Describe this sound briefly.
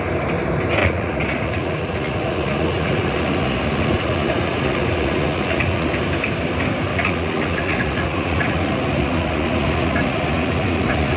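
Hitachi crawler excavator's diesel engine running steadily under work.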